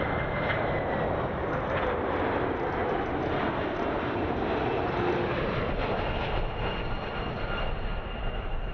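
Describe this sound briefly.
Boeing 767's twin jet engines on final approach as the airliner passes close by: a steady roar with a thin, high whine over it.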